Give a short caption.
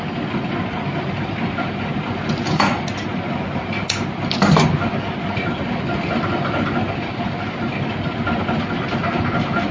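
Steady mechanical hum in the background.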